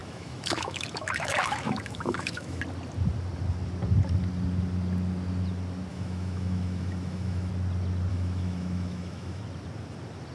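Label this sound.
river water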